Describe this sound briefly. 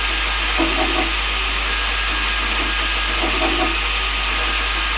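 Prusa i3 Mk2 3D printer running a print, its stepper motors driving the print head around each layer.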